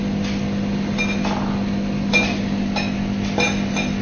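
A spoon clinking against glass dessert cups and a glass bowl while crushed biscuit crumbs are spooned in: several light clinks, the two loudest a little after two seconds and about three and a half seconds in, over a steady low hum.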